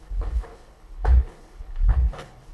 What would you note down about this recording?
At Karavan's "Pasajes", dedicated to Walter Benjamin. Zoom H-1